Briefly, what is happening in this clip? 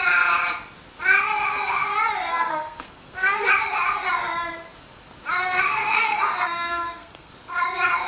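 A domestic cat meowing in long, drawn-out calls.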